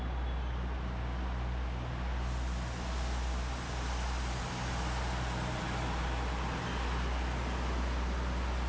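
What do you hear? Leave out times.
Diesel locomotive of the narrow-gauge toy train running with a steady low engine drone.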